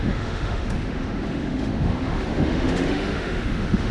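A road vehicle's engine accelerating, over steady street noise.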